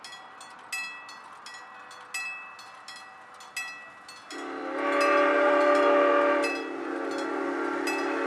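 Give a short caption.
Southern Pacific 2472's steam whistle blowing for the crossing as the locomotive approaches. Two blasts come early.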